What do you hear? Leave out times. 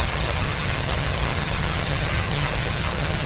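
Steady rain falling.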